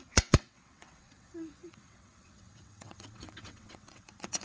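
Two sharp knocks, then a fast run of small clicks and rattles from a white plastic door latch being pressed and worked with a finger.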